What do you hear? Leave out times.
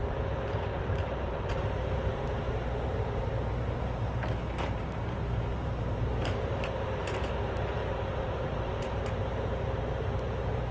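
Cat 304D mini excavator's diesel engine running steadily under load while backfilling, with scattered knocks and scrapes of the bucket working dirt.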